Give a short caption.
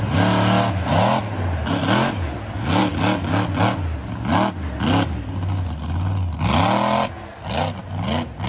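Monster truck engine revving hard in repeated throttle bursts, its pitch climbing and falling with each one.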